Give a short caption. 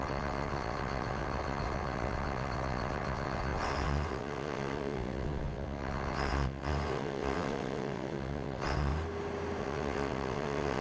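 John Deere 7800 tractor's six-cylinder turbo diesel running, heard inside the cab.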